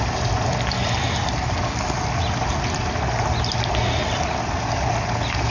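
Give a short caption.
Bacon sizzling faintly and steadily in a cast-iron skillet on a wood-burning tent stove, with a few small pops. The cooking is slow because the stove is heating the cast iron slowly.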